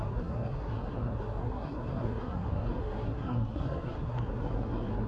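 Steady road noise inside a car cabin at highway speed: tyres hissing on a wet road together with wind and engine noise.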